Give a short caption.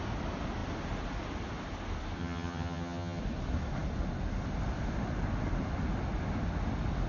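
Heavy ocean surf: a steady rush of breaking waves that slowly swells and eases.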